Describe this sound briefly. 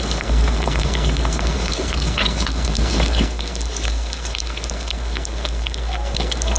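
Orange tabby kitten eating wet canned beef chunks.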